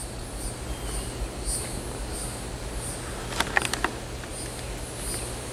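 Insects chirping in a steady, high, repeating pulse, about two to three chirps a second. A few sharp clicks come close together a little past the middle.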